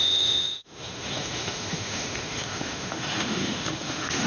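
Crickets trilling in one steady high note, cut off abruptly about half a second in. After that there is faint rural outdoor ambience with a few faint short chirps.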